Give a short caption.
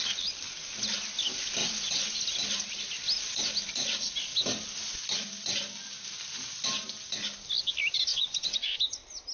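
Rice being stir-fried in a metal wok: a spatula scrapes and turns it in bursts over a faint sizzle of hot oil, with a few sharp knocks of the spatula against the wok. There are quieter pauses between the bursts of stirring.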